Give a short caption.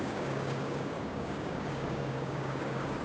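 Chris-Craft Catalina 29 center-console boat running through rough inlet chop: a steady wash of rushing and breaking waves that swells and eases.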